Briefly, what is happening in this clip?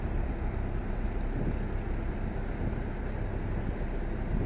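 Steady engine and machinery rumble of a road-marking truck running as it lays hot paint.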